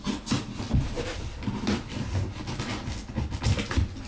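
A taped cardboard parcel being handled and opened by hand: scattered knocks, taps and scrapes on the cardboard, the sharpest about one and two seconds in, with light rustling between them.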